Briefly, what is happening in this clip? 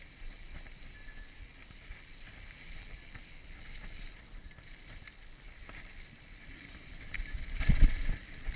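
Mountain bike riding over a dirt trail: tyres rolling on packed dirt and dry leaves.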